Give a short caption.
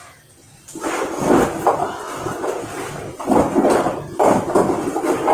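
Off-camera knocks and clatter of someone moving about a small room and fetching things.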